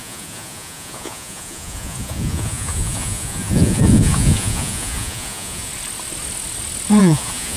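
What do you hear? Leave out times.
Grasshoppers chirring.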